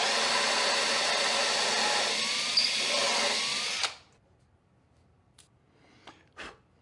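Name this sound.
drill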